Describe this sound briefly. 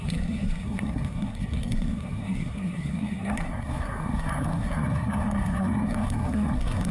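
Wind rushing over the microphone, with tyre and road noise, as a trike speeds downhill, loud and steady throughout.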